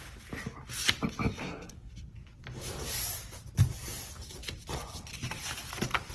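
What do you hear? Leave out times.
A sheet of paper being folded by hand: irregular rustling and rubbing as it is turned and lined up, with short sharp strokes as the folds are pressed and creased flat.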